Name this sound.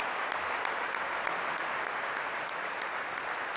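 applause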